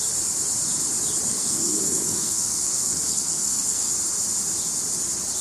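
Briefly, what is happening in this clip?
Insects in a summer yard.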